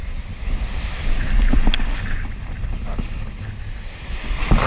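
Inflatable raft sliding fast down a fiberglass water-slide flume: rushing water and wind buffeting the microphone, with a burst of sharp splashes and knocks near the end.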